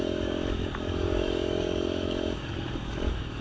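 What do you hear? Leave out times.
Small engine of an off-road vehicle riding a rutted dirt track.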